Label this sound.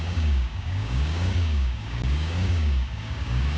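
engine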